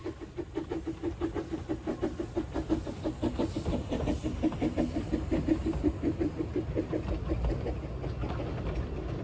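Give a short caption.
Corris Railway No. 4, a small Kerr Stuart narrow-gauge steam tank locomotive.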